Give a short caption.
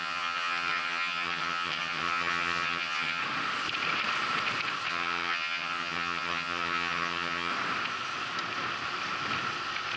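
Bicycle on the move: a steady rush of tyre and wind noise with rapid mechanical ticking, typical of a freewheel while coasting.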